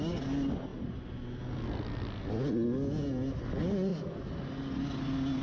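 Yamaha dirt bike engine revving as it is ridden hard around a motocross track, heard from the rider's seat. The engine note rises and falls with the throttle, with two quick climbs in pitch about 2.5 and 3.5 seconds in.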